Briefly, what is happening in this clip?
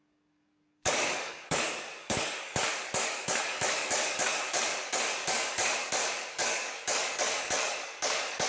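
KJ Works Hi-Capa gas-blowback airsoft pistol firing a long string of shots from an extended magazine.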